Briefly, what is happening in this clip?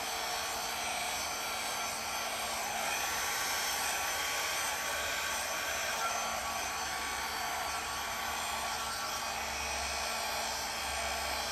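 Handheld hair dryer running steadily as it blows wet acrylic paint across a canvas in a Dutch pour.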